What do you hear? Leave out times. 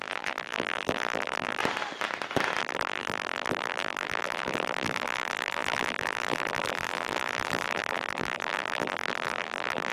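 Many strings of firecrackers popping at once in a dense, continuous crackle. Now and then a louder single bang stands out above it.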